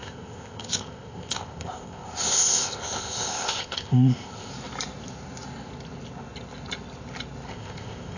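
A person eating black-bean instant noodles: wet chewing and smacking clicks, a long noisy slurp about two seconds in, then a short hummed 'mm' just after.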